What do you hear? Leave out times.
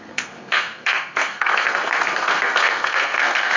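Audience applause.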